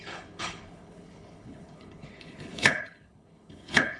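Kitchen knife cutting carrot into battens and striking a wooden chopping board: a light cut about half a second in, then two sharp chops about a second apart near the end.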